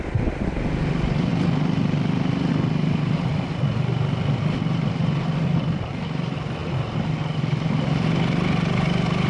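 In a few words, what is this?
motorcycle engine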